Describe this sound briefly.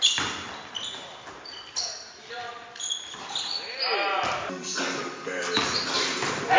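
Basketball sneakers squeaking on a hardwood gym floor in short bursts, and a basketball bouncing and hitting, during play.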